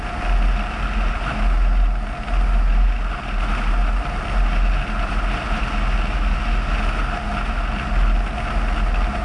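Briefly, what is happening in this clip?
Steady engine and road noise of a car driving at road speed, picked up by a camera mounted on the car, with a low wind rumble on the microphone.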